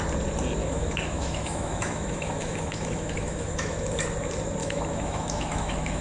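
Shih Tzu puppies wrestling on a hard floor: sharp light clicks and taps of claws and paws, about once a second, over a steady background hum with a faint high whine.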